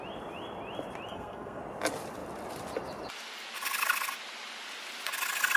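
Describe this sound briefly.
Folding pruning saw cutting through a green branch.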